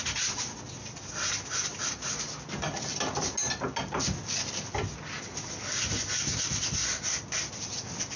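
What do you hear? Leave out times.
Hand sanding of a carved wooden stick handle, in stretches of rough rubbing strokes broken by short pauses. A few sharp knocks of the wood or tool come through.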